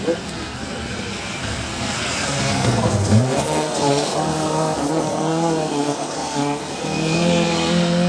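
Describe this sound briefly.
Mk2 Ford Escort rally car's engine running hard on the stage.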